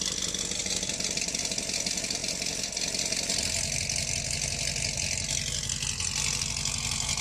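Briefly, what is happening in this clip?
2009 Corvette C6's 6.2-litre LS3 V8 idling steadily and loud through LG Motorsports long-tube headers with the X-pipe deleted into the factory cat-back exhaust.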